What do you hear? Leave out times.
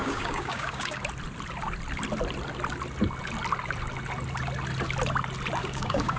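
Water rushing and splashing along the wooden hull of a small sailing canoe yawl as it runs downwind at nearly 5 knots, the bow wave slapping irregularly.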